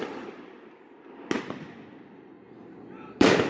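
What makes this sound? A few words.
fireworks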